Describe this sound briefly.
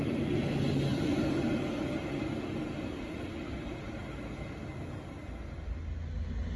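Loaded timber wagons of a freight train rolling past close at speed, a steady rumble and clatter of wheels on rail.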